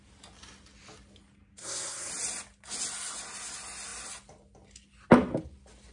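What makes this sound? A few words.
spray can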